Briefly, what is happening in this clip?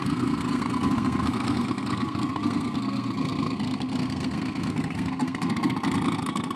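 A rusty drag-race pickup's engine idling steadily and loud.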